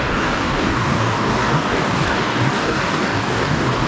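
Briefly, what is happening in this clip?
A mountain creek rushing steadily over rocks: an even, unbroken wash of flowing water.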